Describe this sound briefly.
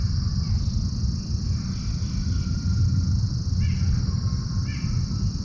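Morning woodland ambience: a steady high drone of insects.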